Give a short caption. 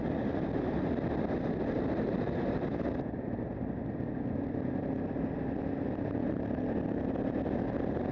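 Yamaha TW 125's single-cylinder four-stroke engine running steadily at road speed through an aftermarket Akrapovič exhaust, with wind noise on the microphone.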